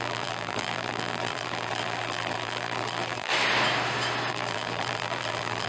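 One sharp smack of a softball about three seconds in, echoing briefly around a large indoor training hall, over a steady low hum.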